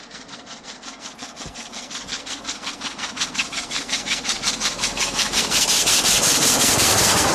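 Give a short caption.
LMS Princess Coronation Class four-cylinder 4-6-2 steam locomotive Duchess of Sutherland working hard at speed.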